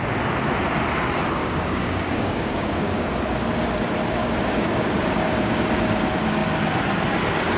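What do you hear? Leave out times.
Vintage red Routemaster double-decker bus approaching along the road and driving past close by.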